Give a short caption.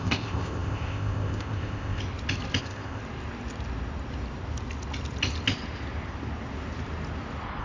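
Scattered clicks and knocks of household objects being handled, with some watery sounds of hands in an enamel washbasin.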